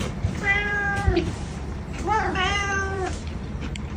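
Domestic cat meowing twice, each meow drawn out for about a second and falling in pitch at the end.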